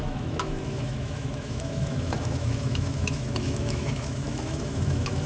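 Diced chicken frying and sizzling in oil in a pan, stirred with a wooden spatula, with a few sharp taps and scrapes of the spatula against the pan.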